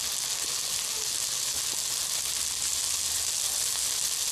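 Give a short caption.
Asparagus spears and melted cheese sizzling steadily on a hot stovetop grill pan.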